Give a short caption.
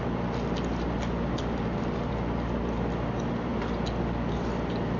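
Close-up eating sounds: chewing fries and fried chicken, with scattered short crunches and clicks from handling the food and its paper packaging. A steady low hum runs underneath.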